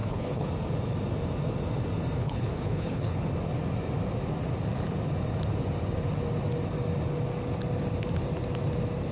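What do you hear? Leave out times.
Steady airliner cabin noise on the approach to landing: a low drone of the wing-mounted jet engines and rushing air, with a faint steady tone running through it and scattered small clicks.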